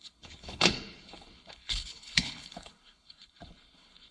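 A few sharp knocks and clicks, the loudest about a second in, with two more strong ones near two and two and a half seconds and fainter ticks between.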